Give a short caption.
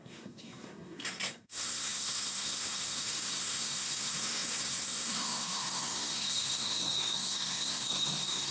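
First a few light knocks as a wooden board is handled.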